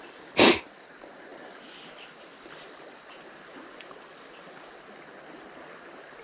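One short, loud sniff close to the microphone about half a second in, over the low steady rush of the creek.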